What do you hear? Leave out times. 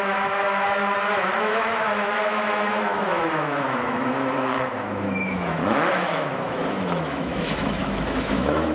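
Off-road racing engines revving hard, the pitch climbing and dropping again and again as the vehicles accelerate and back off through a rocky wash.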